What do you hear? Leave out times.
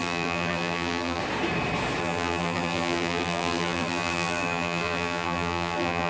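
Automatic kitchen towel packing machine running: a steady, loud mechanical clatter.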